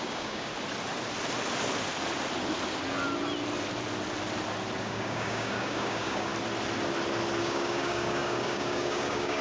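Single Mercury 225 hp outboard on a Stamas center-console running at speed through choppy water, over the rush of the hull's spray and wake. The engine's steady drone comes through about two and a half seconds in and grows louder toward the end as the boat closes in.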